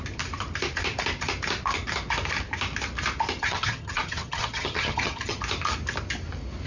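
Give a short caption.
A metal utensil whisking egg wash in a plastic container.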